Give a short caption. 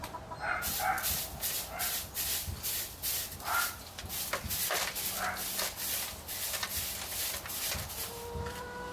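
A broom sweeping the mulch-and-dirt floor of a chicken run.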